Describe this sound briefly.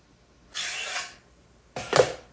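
Small hard parts being handled.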